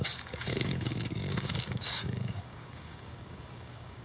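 A man's low, indistinct mumbling under his breath for about two and a half seconds, with a couple of short breathy noises, then quiet room tone.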